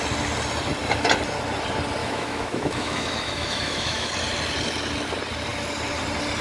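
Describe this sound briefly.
Diesel engines of heavy earthmoving machinery (excavators and a backhoe loader) running steadily, a low engine drone with a few faint knocks.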